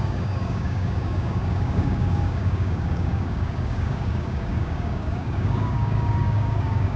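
Volvo B9TL double-decker bus's diesel engine running steadily with road noise, heard from inside the bus, a deep steady hum with a faint whine that shifts in pitch about five seconds in.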